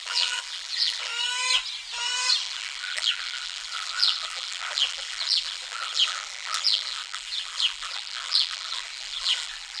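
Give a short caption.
Chickens.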